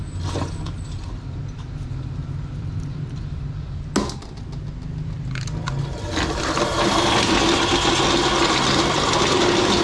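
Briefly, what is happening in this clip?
Belt-driven electric meat grinder running loudly while grinding raw chicken.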